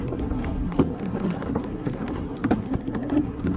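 Steady wind rumble on the microphone and water lapping around a small boat at sea, with scattered small clicks and splashes.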